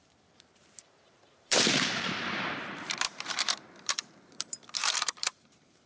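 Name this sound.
rifle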